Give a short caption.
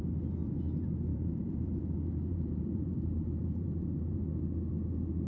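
Steady low cabin rumble of a jet airliner in flight, engine and airflow noise heard from a window seat.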